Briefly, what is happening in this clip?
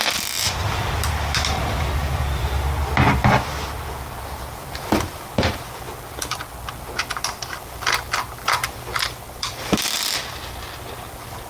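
Screwdriver and small Torx screws clicking and clinking as the screws are backed out of a cordless rotary tool's plastic casing and set down on a hard workbench.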